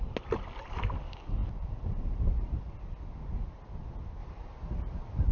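Wind buffeting the action camera's microphone: a low, uneven rumble, with a few sharp clicks about half a second to half a second in.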